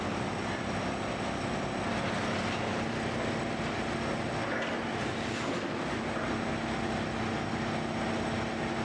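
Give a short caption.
Hitachi Zaxis tracked demolition excavator running hard, its diesel engine and hydraulics giving a steady drone, over continuous rattling and crunching as its grab tears apart the building's frame and rubble.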